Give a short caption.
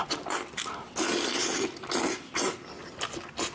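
Close-miked eating sounds: wet chewing, lip smacking and slurping as meat is torn and sucked off a cooked sheep's head, in irregular clicks with two longer slurping stretches.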